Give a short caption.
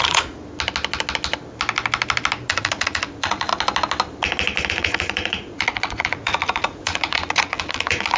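Royal Kludge RK84 mechanical keyboards being typed on fast.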